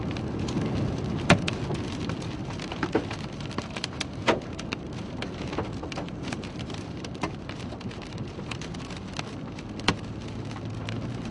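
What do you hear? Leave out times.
Rain pelting a moving car, with irregular sharp knocks of hailstones striking the body and windshield over a low steady hum.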